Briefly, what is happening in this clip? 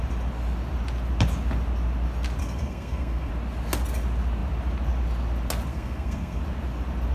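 Boxing gloves striking a hanging heavy punching bag.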